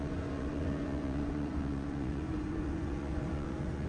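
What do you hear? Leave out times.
Car engine and exhaust pulling at highway speed over steady road and wind noise.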